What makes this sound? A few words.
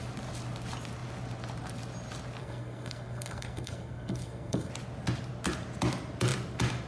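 slime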